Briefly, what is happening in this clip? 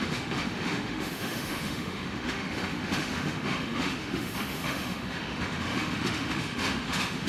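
Loaded container flat wagons of a freight train rolling past, with wheels clattering rhythmically over the rail joints.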